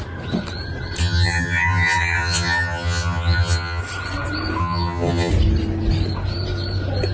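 A rooster crowing in the background, loudest about one and a half seconds in, with small chirps going on around it. Under it, close chewing and mouth sounds of someone eating, with a few soft thumps.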